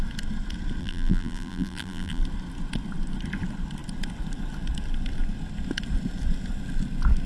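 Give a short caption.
Muffled underwater sound through an action camera's waterproof housing: a steady low rumble of water moving past the camera.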